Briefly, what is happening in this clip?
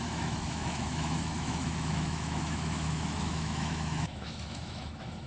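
Tractor diesel engine running steadily under load as it pulls a Welger AP 830 small square baler baling oats.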